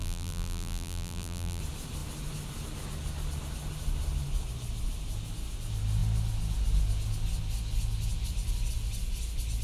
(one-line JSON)
{"title": "Fugang, Yangmei City, Taoyuan County - Hot noon", "date": "2013-08-14 13:22:00", "description": "In a disused factory, Cicadas., Train traveling through, Distant thunder hit, Sony PCM D50 + Soundman OKM II", "latitude": "24.93", "longitude": "121.08", "altitude": "115", "timezone": "Asia/Taipei"}